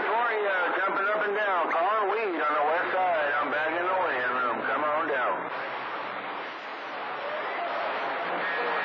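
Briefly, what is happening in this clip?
CB radio receiving long-distance skip on channel 28.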